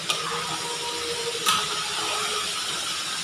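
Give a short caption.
Chicken pieces frying in a large pan of hot oil, a steady sizzling hiss, with a metal spatula clinking and scraping against the pan a few times.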